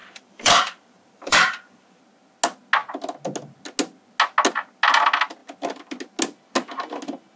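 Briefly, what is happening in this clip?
Small magnetic balls clicking and clacking as chains of them snap onto rows of others, in scattered single clicks and short rattles.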